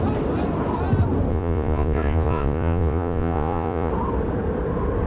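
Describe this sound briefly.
Storm at sea: gale wind howling through a sailing ship's rigging and heavy seas, a loud continuous roar, with men's voices shouting over it at intervals.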